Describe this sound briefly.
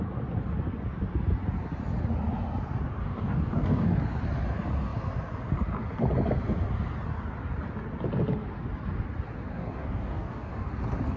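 Wind buffeting the microphone in gusts, over road traffic: a pickup truck and several cars driving past, a few passes swelling louder.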